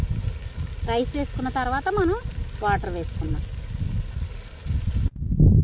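Chicken curry sizzling in a pot over a wood fire, as a steady hiss under a low wind rumble on the microphone; a woman's voice comes in briefly in the middle, and the sound cuts off suddenly just before the end.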